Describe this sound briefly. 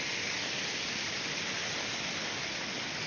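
Arching jets of a walk-through fountain tunnel spraying and splashing down close around: a loud, steady hiss of falling water.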